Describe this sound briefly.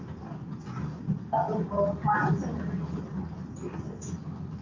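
Stationary bicycle on an indoor trainer turning steadily as it is pedalled, a low continuous rumble.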